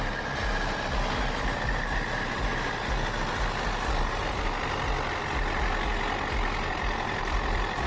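DT-75 crawler tractor's diesel engine running hard under load, with a steady high whine over a deep rumble, while the tractor is stuck in a mud pit trying to pull itself free.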